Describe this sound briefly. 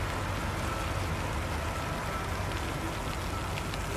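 Steady city traffic noise on snowy streets: a low rumble of vehicles with a constant hiss of tyres.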